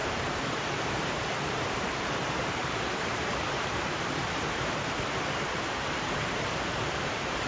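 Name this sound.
stream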